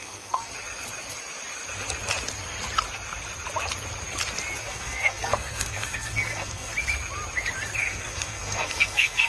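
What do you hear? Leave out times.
Forest ambience with assorted birds chirping and calling over a steady high-pitched hum.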